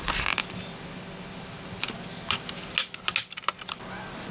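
A brief paper rustle as a page of the CD booklet is turned, then a few sharp plastic clicks, the loudest a little after three seconds in, as the disc is unclipped from the digipak tray's centre hub.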